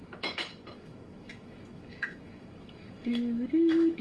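Two quick plastic clicks from a green garlic twister chopper being handled, then a few faint ticks. Near the end a person hums a few held notes that step up and down, the loudest sound here.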